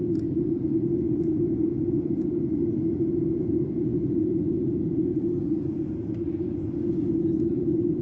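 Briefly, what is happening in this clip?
Steady cabin drone of a Boeing 737 airliner on approach: jet engine and airflow noise heard from a window seat inside the cabin, a deep, even rumble.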